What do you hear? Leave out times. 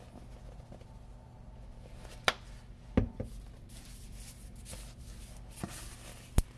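Seasonings being added to an empty stainless steel pot.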